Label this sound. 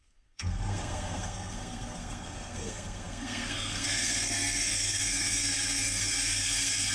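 bandsaw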